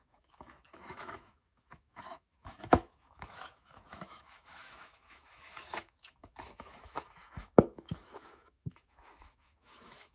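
Paperboard takeout boxes being handled and their flaps folded shut: irregular rubbing and scraping of cardboard, with two sharp knocks about 3 and 8 seconds in.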